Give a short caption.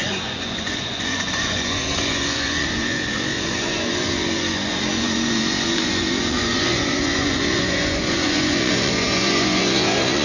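Street traffic: a vehicle engine passes close by.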